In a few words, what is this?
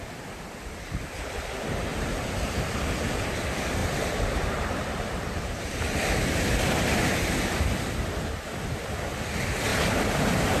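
ocean waves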